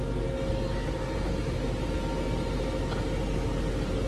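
Elevator car running in its shaft, heard from inside the car: a steady low rumble with a faint steady hum.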